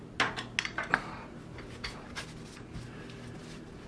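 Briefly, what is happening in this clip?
Metal clicks and knocks from a Beretta 1301 Tactical shotgun being put back together, as the charging handle is pushed into the bolt.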